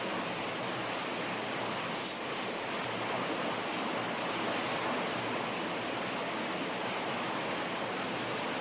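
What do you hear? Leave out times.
Rushing water of a fast, rocky river running through white-water rapids.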